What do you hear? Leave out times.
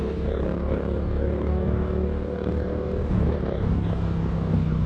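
Triumph Speed Twin 1200's parallel-twin engine running under way, its pitch climbing and falling with throttle and gear changes.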